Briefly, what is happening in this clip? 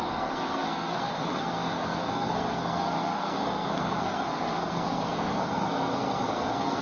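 Class 150 Sprinter diesel multiple unit.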